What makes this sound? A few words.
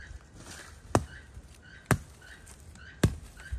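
concrete breaking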